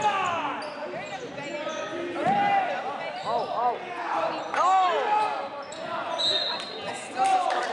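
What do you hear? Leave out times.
Basketball game on a gym court: the ball bouncing, sneakers squeaking in short rising-and-falling chirps, and voices of players and crowd echoing through the hall.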